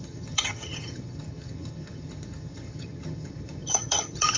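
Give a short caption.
A metal spoon clinking against dishes as scallion oil is spooned over grilled pork ribs.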